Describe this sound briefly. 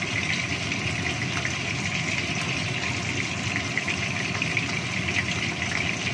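Pieces of shark fish frying in hot oil in a wok: a steady sizzle with many fine crackles and pops.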